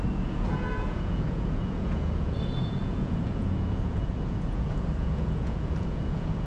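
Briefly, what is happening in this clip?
City street traffic: vehicle engines running and passing.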